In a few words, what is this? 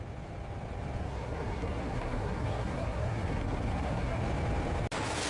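factory ambience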